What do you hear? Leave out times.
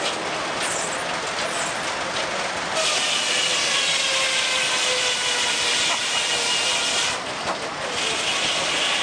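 Steam-driven circular sawmill cutting boards over the mill's steady clatter: the blade whines through several long cuts, its pitch sagging as it bites the wood.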